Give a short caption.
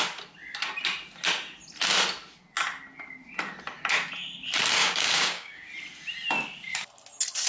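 Cordless impact driver hammering on flywheel bolts in a run of short, sharp bursts with brief pauses between them.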